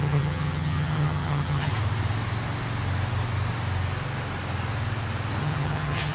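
A motor running with a steady low hum, and a few light clicks over it.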